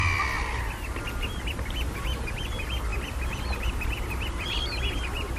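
A flock of black-headed gulls calling: many short, overlapping cries that rise and fall in pitch, with one louder, harsher call just after the start.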